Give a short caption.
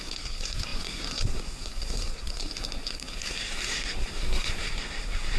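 Dry prairie grass burning close by.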